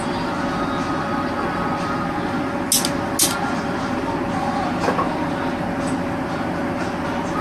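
A steady machine hum with a held tone, and two sharp clicks about half a second apart about three seconds in.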